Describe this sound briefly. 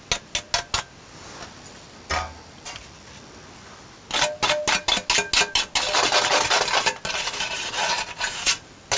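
Quick scrubbing strokes wiping a PS4's top metal plate clean, coming in runs separated by short pauses.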